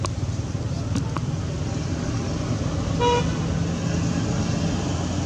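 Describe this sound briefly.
Road traffic: a motor vehicle's engine runs as a steady low rumble.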